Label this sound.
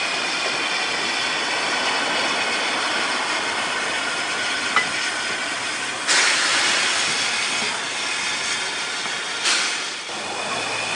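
steam locomotive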